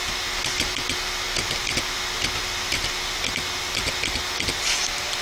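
Computer keyboard keys pressed one at a time while typing in a string of digits: about a dozen short, irregularly spaced clicks.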